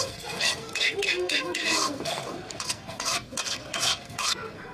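Cumin seeds tipped from a metal scoop into a stainless steel bowl, the scoop clinking and scraping against the bowl: a quick run of sharp, irregular clinks that stops about four and a half seconds in.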